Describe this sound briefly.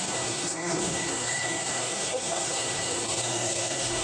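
Vacuum cleaner running steadily through its hose and wand, a constant rush of air with a high steady whine and a lower hum.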